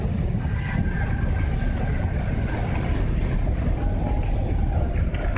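A large mass of snow sliding off a roof and crashing down in slabs, a loud, steady rumble.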